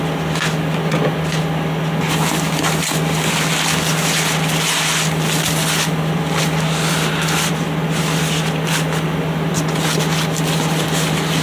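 Foam packing wrap and paper rustling and crinkling as they are handled and pulled out of a cardboard box, with a few sharp taps. A steady low hum runs underneath.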